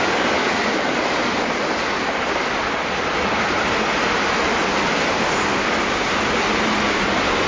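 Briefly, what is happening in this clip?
Electric train running past at speed: a steady rushing noise of wheels on the rails.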